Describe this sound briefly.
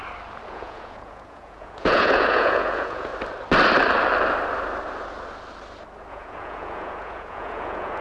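Pistol shots in a gunfight among rocks.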